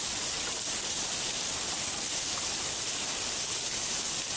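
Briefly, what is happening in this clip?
A steady, even hiss of noise, strongest in the high range.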